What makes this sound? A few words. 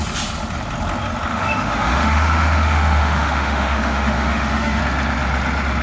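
truck engine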